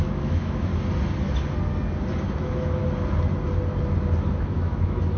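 Tram running along the line, heard from inside the passenger car: a steady low rumble with a faint steady whine over it.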